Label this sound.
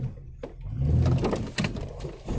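off-road vehicle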